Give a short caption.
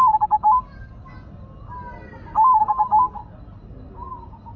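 Zebra dove (perkutut) singing.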